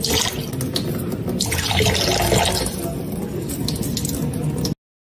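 Thin stream of tap water running and splashing into a metal bowl in a kitchen sink. It cuts off suddenly about five seconds in.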